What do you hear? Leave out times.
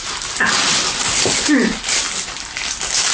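Clear plastic packaging bag crinkling and rustling as it is handled and worked open, in quick irregular crackles.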